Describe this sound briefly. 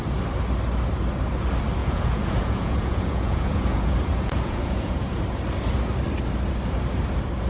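Steady low road and engine noise inside a lorry cab cruising at motorway speed, with no sudden events.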